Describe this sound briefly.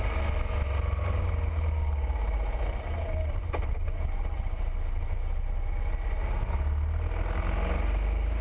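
BMW R1200RT's boxer-twin engine on the move through a run of bends, its pitch rising and falling with the throttle, over a heavy, steady rumble of wind on the fairing-mounted camera.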